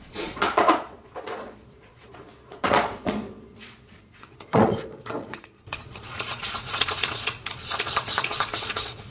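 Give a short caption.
Chopsticks whisking natto in a ceramic bowl.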